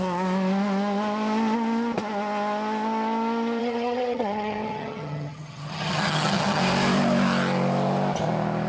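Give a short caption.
Rally cars driven flat out on a tarmac stage, engines revving hard, climbing and dropping sharply on gear changes and braking. There are bursts of tyre noise, and a few passes are cut one after another.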